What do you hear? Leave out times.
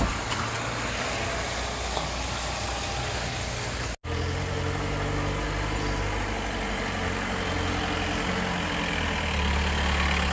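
Off-road 4x4's engine working hard under load, its pitch wavering.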